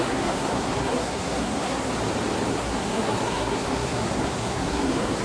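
Orient New Breeze 1200 mm ceiling fan running at speed: a steady, even rush of air from the spinning blades.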